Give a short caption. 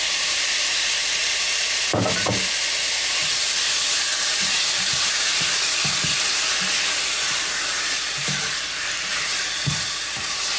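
Diced raw chicken breast sizzling in olive oil with onion and garlic over medium heat, stirred with a spatula that knocks sharply against the pan several times.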